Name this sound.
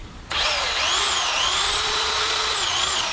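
pole saw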